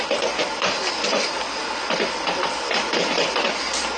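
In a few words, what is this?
explosions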